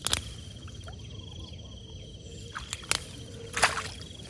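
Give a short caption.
Water sloshing and splashing, with several sharp splashes or knocks.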